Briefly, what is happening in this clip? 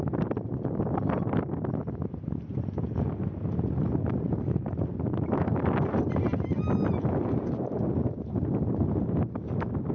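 Wind buffeting a phone's microphone in uneven gusts, with scattered small knocks.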